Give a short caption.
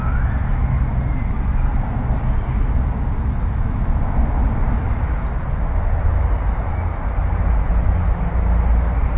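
Steady outdoor rumble and hiss, strongest in the low end.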